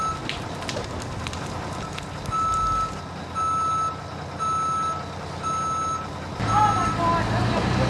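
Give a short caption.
Fire engine sirens wailing, several rising and falling glides overlapping.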